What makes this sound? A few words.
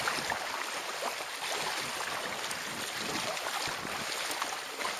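water lapping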